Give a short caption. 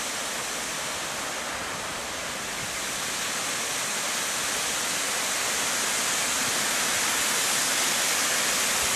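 Water pouring over a river weir.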